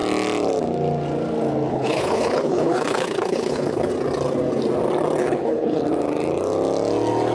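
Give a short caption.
Several pickup truck engines revving hard at once during burnouts, pitch rising and falling over and over, with tyres spinning on the pavement.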